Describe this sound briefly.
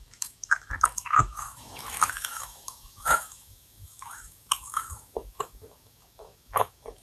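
Close-miked chewing of dense, sticky yakgwa (Korean deep-fried honey cookie): a steady run of short, wet mouth clicks and smacks.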